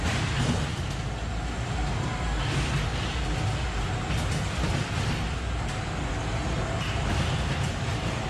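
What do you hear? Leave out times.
Ghost train car rumbling and clattering along its track, a steady loud rumble with occasional knocks.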